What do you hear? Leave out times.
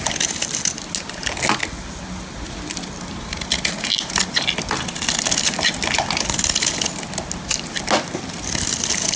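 Snap-off utility-knife blade shaving flakes and curls off a bar of dry soap.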